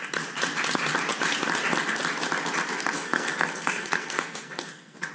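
Audience applauding: many hands clapping, starting right away, holding for about four seconds, then dying away near the end.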